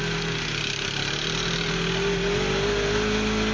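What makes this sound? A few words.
UTV engine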